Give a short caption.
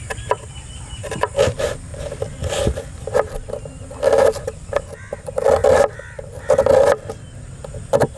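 Kitchen knife chopping onion on a wooden cutting board: irregular knocks of the blade striking the board.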